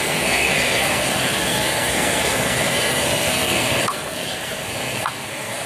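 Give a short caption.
Electric hair clipper fitted with a number 2 guard, buzzing steadily as it cuts short hair up the side of the head. Four short sharp clicks break the buzz.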